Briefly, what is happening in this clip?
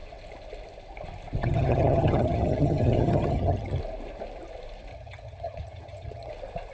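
Muffled underwater sound picked up through a camera housing.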